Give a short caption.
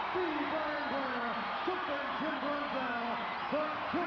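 Large arena crowd making a steady din throughout, full of shouts, yells and whoops that rise and fall in pitch.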